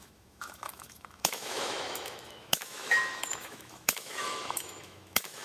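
Suppressed FNP-45 Tactical .45 ACP pistol with a SilencerCo Osprey 45 suppressor fired in a slow string, a shot roughly every second and a bit. Steel target plates clang and ring briefly after some of the hits.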